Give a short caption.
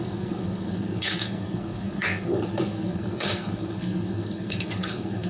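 Raw eggs being cracked open and dropped into a stainless steel kitchen-robot jug.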